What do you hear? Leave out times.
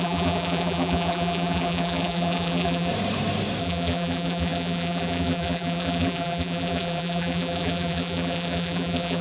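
Plastic pulveriser machine running steadily.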